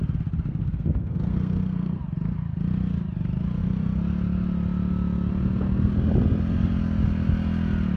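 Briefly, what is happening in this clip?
Hero Splendor motorcycle's single-cylinder engine running under throttle while the bike rides through rough ploughed soil.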